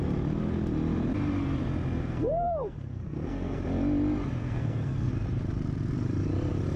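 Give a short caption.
Motorcycle engine running under way, with a steady low drone and road noise.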